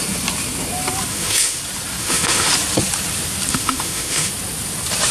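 A baby macaque lapping milk from a metal tray: irregular small wet slurps and clicks, with a few sharper ticks around the middle.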